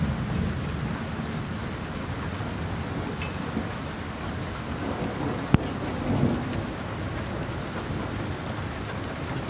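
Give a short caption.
Steady rain falling on a lake's surface, with low thunder rumbling that swells and fades. A single sharp tick stands out late on.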